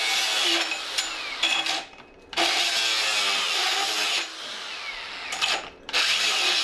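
Angle grinder with a damaged abrasive cutoff disc grinding hard into quarter-inch steel plate under twisting, sideways pressure, the disc being worn away rather than shattering. The cutting breaks off briefly about two seconds in and again near six seconds, then bites in again.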